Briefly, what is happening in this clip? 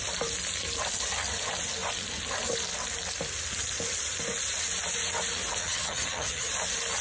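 Chopped onions sizzling in oil in an aluminium pot while a wooden spatula stirs them, knocking and scraping against the pot.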